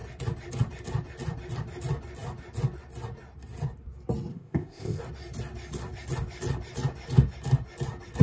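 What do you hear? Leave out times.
Chef's knife chopping red pepper on a wooden cutting board.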